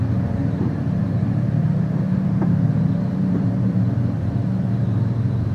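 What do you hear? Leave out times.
A steady low motor hum.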